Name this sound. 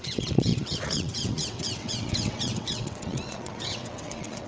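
birds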